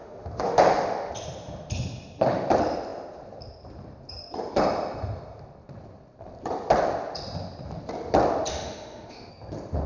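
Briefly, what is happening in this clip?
A squash rally.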